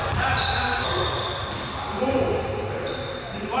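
Live sound of an indoor basketball game: a basketball bouncing on a hardwood court, brief high sneaker squeaks, and players' voices calling out.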